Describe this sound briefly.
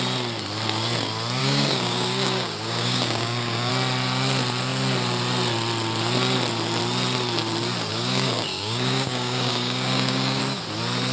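Backpack brush cutter engine running at high speed as it cuts tall grass, its pitch wavering up and down with each swing through the grass.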